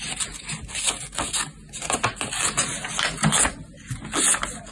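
Square sheet of origami paper being folded in half and creased by hand: soft, irregular rustling and scraping of paper, with a few louder crisp strokes about three seconds in as the fold is pressed flat.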